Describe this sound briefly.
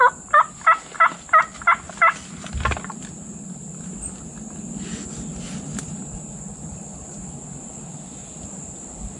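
Turkey yelping, loud and close: two single yelps.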